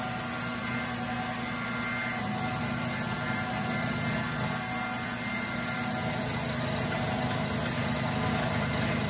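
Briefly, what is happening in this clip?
Chinese-made milling machine running, its spindle turning a cutter through a light facing pass across an aluminium block.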